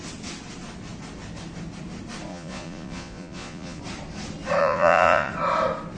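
Paintbrush scrubbing across canvas in soft, rhythmic strokes, a few a second. About five seconds in, a rooster crows once in the background, the loudest sound.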